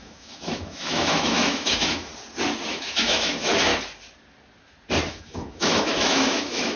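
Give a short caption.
Packaging being handled by hand while figure parts are taken out of the box: irregular rustling and scraping in several stretches.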